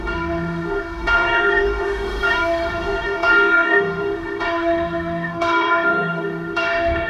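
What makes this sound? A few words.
church bell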